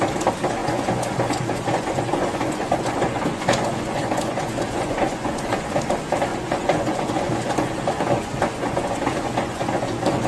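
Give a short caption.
Steady rain falling, heard as an even hiss made of many small drop impacts, with no thunder.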